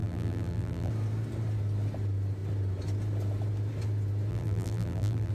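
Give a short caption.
Off-road 4x4's engine heard from inside the cab, running steadily under load as it drives a snowy lane.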